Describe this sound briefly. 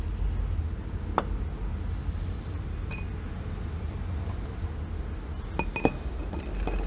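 Scattered sharp metallic clinks with a brief ring, from metal pipe fittings and tools being handled during gas valve fitting.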